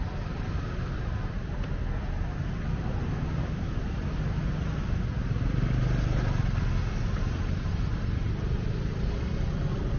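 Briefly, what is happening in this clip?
Busy street traffic.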